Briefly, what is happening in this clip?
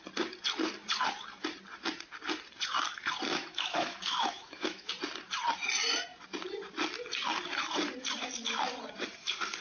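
Close-up crunching and chewing of ice in the mouth.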